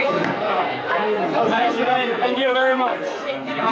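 Several people chattering at once in a large room, with one sharp click about half a second in.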